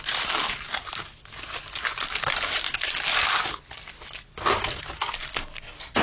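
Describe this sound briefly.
Foil wrappers of Finest Flashback baseball card packs crinkling and tearing as the packs are handled and ripped open, in irregular bursts.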